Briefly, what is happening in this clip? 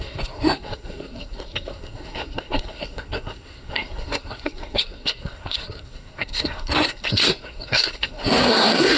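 Close-miked eating sounds: wet chewing and mouth smacks of noodles, many small clicks.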